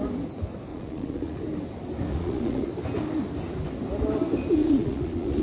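Racing pigeons cooing, many low, wavering coos overlapping.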